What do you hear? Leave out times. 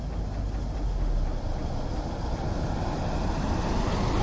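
A vehicle engine running and growing steadily louder.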